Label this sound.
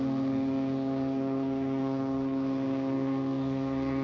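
ship horn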